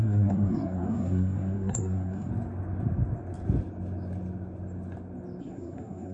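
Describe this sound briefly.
Small birds' wings flapping as they fly off the ledge, with faint, short, high chirps.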